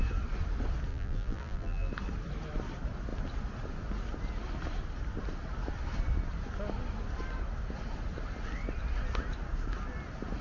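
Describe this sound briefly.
Outdoor ambience: distant, indistinct voices of passersby over a steady low rumble.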